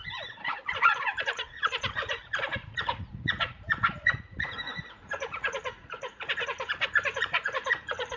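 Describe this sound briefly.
A pack of African wild dogs twittering: many rapid, high-pitched chirping and squealing calls from several dogs at once.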